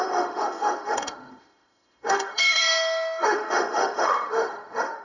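A pack of hounds baying and barking all at once, in two stretches with a short break about one and a half seconds in. A bell-like chime rings for about a second near the middle and is the loudest sound.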